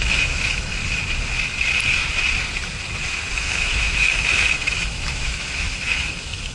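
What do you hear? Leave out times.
Skis sliding and scraping over snow on a downhill run at about 12 mph, a steady hiss that rises and falls in loudness.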